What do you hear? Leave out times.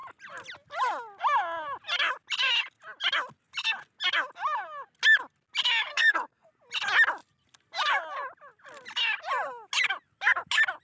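Grey francolin chicks, a Deccani × Iranian cross, chirping continuously.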